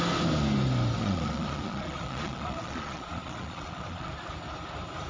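Truck engine with its revs falling away in the first second or so, then running on at a low, steady idle.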